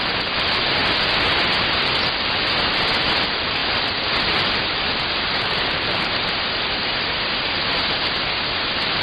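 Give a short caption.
Loud, steady static-like hiss that holds unchanged throughout, with no distinct knocks or tones in it.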